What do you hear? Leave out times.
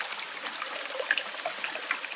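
A small, shallow forest creek trickling over stones, a steady wash of water with many little gurgles and drips.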